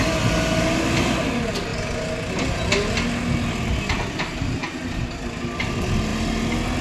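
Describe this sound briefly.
JCB Xpert backhoe loader's diesel engine running, its pitch rising and falling as the engine revs under load while the front loader bucket pushes and lifts soil. A few short knocks come through here and there.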